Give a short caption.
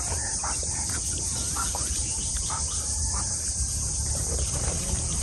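Steady high-pitched chorus of insects over a low rumble.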